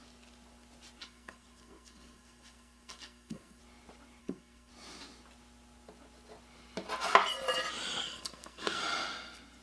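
Small taps and ticks of hands working masking tape onto a gear, then metal shears clattering as they are picked up off the bench about seven seconds in, followed by a strip of masking tape being pulled off its roll with a short ripping hiss.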